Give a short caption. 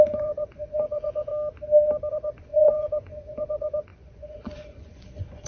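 Morse code (CW) from an HF transceiver: a single steady tone keyed on and off in dots and dashes, with brief pauses between groups.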